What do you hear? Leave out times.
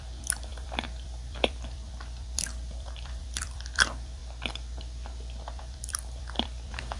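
Close-miked chewing of a soft, chewy cream-cheese-filled glutinous rice cake (chapssaltteok).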